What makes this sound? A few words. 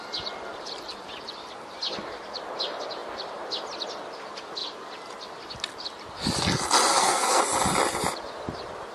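noodle slurping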